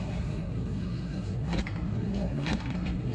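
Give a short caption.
High-pressure drain jetter running at a steady hum while its hose and reverse nozzle are fed down a sewer gully to blast out a fat build-up.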